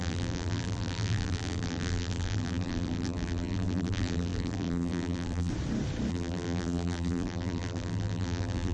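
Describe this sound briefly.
ATV engines running steadily as the quads ride in a line along a rough dirt trail, the nearest engine being the filming rider's own.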